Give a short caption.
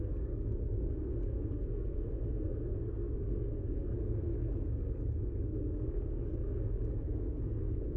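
Steady low rush of wind buffeting a handlebar-mounted camera's microphone, mixed with tyre noise on asphalt, from a time-trial bike riding at race speed.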